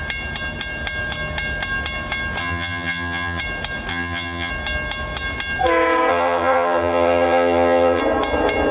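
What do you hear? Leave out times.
Approaching train locomotive's air horn sounding the grade-crossing signal: two long blasts, a short one and a final long one. After the horn, the low rumble of the train grows as it nears.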